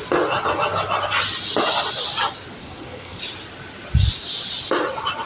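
Stylus scribbling on the screen of an Amazon Basics LCD writing tablet: faint scratchy strokes that come and go, with three sharp taps.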